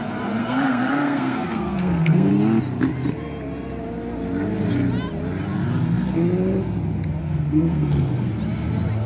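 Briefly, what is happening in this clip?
Off-road racing buggy's engine revving up and down over and over as it is driven round a dirt track.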